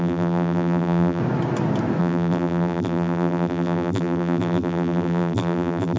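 Niagara traction elevator car descending: a steady hum of the ride with a held low tone, and light irregular ticks over it.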